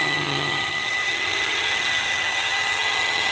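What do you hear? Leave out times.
Rupes LHR15 random-orbital polisher running on car paint with a foam finishing pad, a steady high motor whine.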